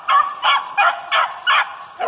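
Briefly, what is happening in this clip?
A pack of rabbit-hunting hounds barking and baying over one another in a fast, unbroken chorus as they run a rabbit's track.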